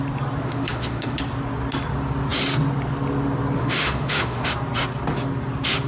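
A few short, sharp breaths, starting about two and a half seconds in, over a steady low hum, with scattered light clicks before them.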